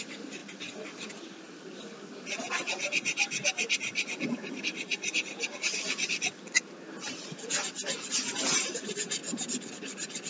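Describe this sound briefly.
Pencil shading on paper.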